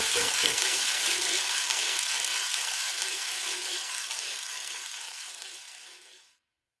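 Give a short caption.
Closing bars of a morenada band recording.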